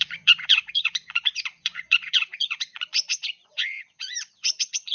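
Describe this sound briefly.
Long-tailed shrike (cendet) singing a fast, unbroken stream of high chirps and mimicked calls, including rapid sparrow-like bursts.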